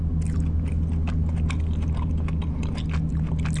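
Close-miked chewing of soft green apple gummy candies, with irregular wet mouth clicks over a steady low hum.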